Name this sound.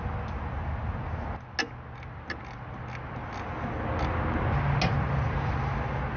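ratchet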